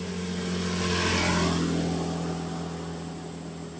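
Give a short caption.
A motor vehicle driving past.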